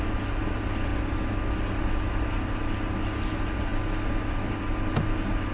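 Steady room tone: background hiss with a low hum and a faint steady whine, and one sharp click about five seconds in.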